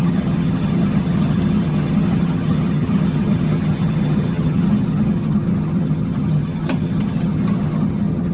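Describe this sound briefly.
Lotus race car's engine heard from inside the cockpit, running at low revs as the car rolls slowly toward the starting grid.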